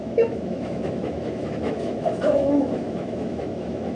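A Doberman panting steadily, with one sharp click about half a second in and a short whine about two and a half seconds in.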